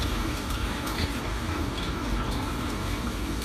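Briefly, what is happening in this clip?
Water dripping, with many small irregular drips over a steady low hum.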